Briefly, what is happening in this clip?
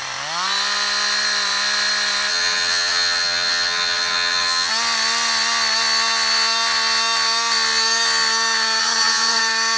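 Gas chainsaw idling faintly.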